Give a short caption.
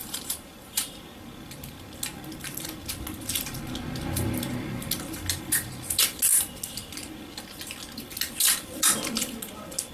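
Close handling of clear adhesive tape, a coin cell battery and thin wires: scattered small clicks and crinkles.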